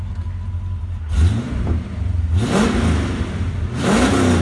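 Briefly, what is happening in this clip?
Ford Falcon XR8 ute's V8 idling with a steady low rumble through its stainless dual exhaust.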